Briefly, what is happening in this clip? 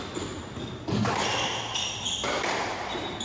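A squash rally.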